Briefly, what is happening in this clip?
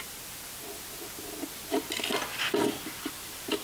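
Scattered light clicks and small metallic knocks of hand tools on the Delta 6-inch jointer's tables and base as the table gib screws are adjusted.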